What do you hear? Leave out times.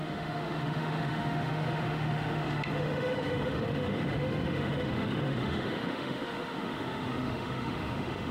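DB class 101 electric locomotive hauling Intercity coaches as it rolls in along the platform.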